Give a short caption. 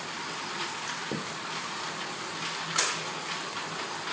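Battery-powered Tomy Plarail toy train running on plastic track: a steady whirring hiss.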